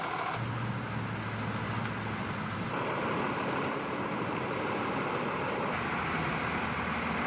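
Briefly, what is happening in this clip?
Steady running of idling fire-rescue truck and ambulance engines.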